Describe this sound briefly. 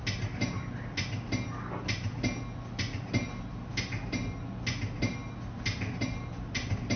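Caltrain commuter train heard from on board.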